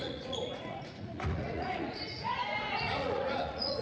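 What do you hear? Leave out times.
Youth basketball game in a gym: a basketball bouncing on the hardwood floor amid players' and spectators' voices, echoing through the hall.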